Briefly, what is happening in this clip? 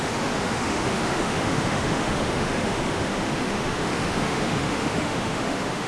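Surf washing onto the beach.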